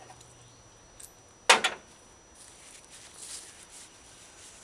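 Tool handling in an engine bay: a single sharp clack about one and a half seconds in, with faint scuffs and rustles around it.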